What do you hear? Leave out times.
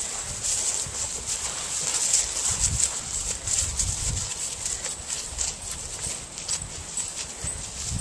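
A horse walking on grass, its hooves landing in soft, dull thuds, with light clicks and rustle.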